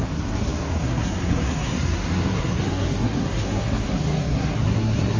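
Steady road traffic noise: a continuous low rumble of passing vehicles' engines and tyres, with an engine hum rising a little toward the end.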